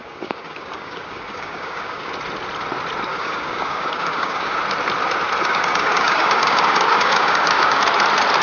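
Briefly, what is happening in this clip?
G-scale garden model train running on outdoor track: the electric motors and gearing of the locomotive and a motor-block powered goods wagon, with the wheels clicking rapidly over the rails.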